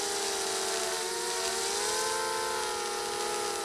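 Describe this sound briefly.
ZMR250 mini quadcopter's brushless motors and propellers whining in flight, heard from the onboard camera.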